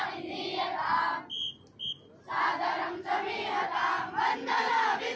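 A large group of boys shouting in unison as they march in a staff drill. The shouting breaks off about a second in, two short whistle blasts sound, and then the group shouting starts again.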